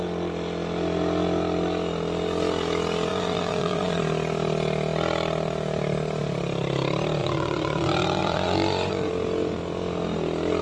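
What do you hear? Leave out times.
Suzuki Raider 150 motorcycle engine running steadily under way.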